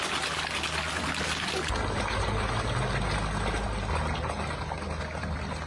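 Water splashing and churning as a packed crowd of feeding fish thrashes at the surface, with many small crackling splashes. About one and a half seconds in, the sound changes abruptly to a duller splashing with a low steady hum underneath.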